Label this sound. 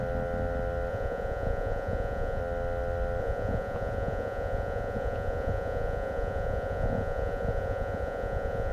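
electrical hum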